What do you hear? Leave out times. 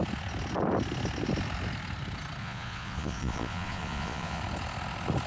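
John Deere tractor's turbo diesel engine running steadily under load while pulling a seed drill, with a faint turbo whistle rising and falling above the engine hum.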